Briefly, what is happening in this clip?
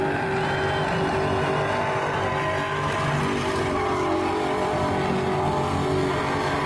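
Holden VP Commodore V8 engine held at high revs through a burnout, its rear tyres spinning on the pad. The engine note stays fairly steady.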